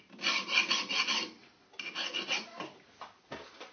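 Hand file rasping across the edges of stainless steel crank webs held in a lathe chuck: two spells of filing strokes in the first three seconds, then a few light knocks.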